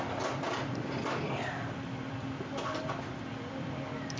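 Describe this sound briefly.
A few light metallic clicks as small parts are handled: a steel locating pin and a bearing shell being fitted into a machined aluminum block. A steady low hum runs underneath.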